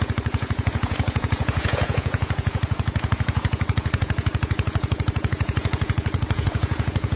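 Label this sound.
engine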